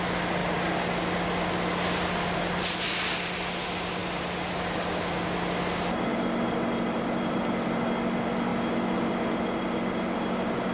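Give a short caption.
Steady drone of idling diesel locomotives.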